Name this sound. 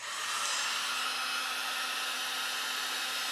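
heat gun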